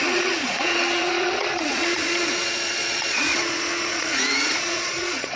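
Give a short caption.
Radio-controlled toy excavator's electric motors whining as the boom and bucket work.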